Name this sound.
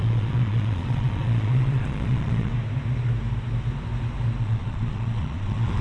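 car engine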